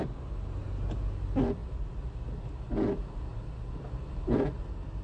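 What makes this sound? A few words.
windshield wiper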